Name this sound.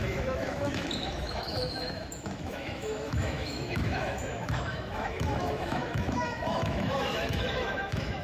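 basketball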